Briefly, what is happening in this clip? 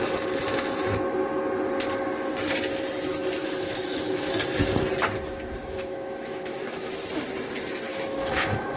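Electric arc welding on the steel of a combine harvester's threshing drum.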